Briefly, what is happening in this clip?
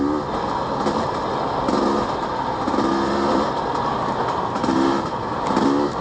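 Husqvarna TE250i two-stroke enduro motorcycle engine riding along a dirt trail.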